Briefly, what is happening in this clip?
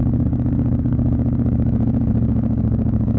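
Triumph Scrambler motorcycle engine running at low speed in slow traffic, recorded raw from the rider's position. Its note rises and falls several times with throttle and gear changes.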